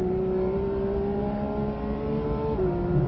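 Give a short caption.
Porsche GT3 RS's naturally aspirated flat-six engine at full throttle, heard from inside the cockpit, its pitch climbing steadily.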